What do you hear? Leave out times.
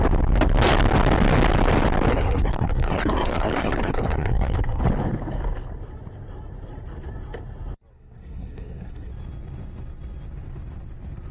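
A car on a snow-covered highway loses control and crashes: loud rumbling road and wind noise.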